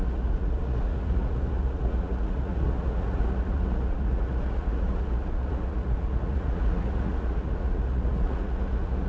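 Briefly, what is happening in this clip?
Steady road noise of a car driving on a highway, tyre rumble and wind heard from inside the cabin.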